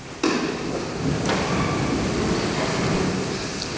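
A congregation and clergy getting to their feet in a church: a steady shuffle and rustle of clothing, feet and pews that sets in suddenly about half a second in, with a couple of light knocks.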